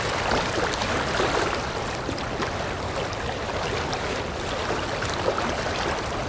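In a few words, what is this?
water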